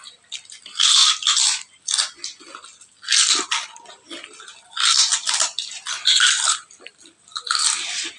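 Crisp snack chips being bitten and chewed with the mouth close to the microphone: loud crunches come in clusters every second or two, with quiet gaps between.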